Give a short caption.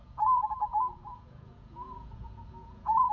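Zebra dove (perkutut) singing.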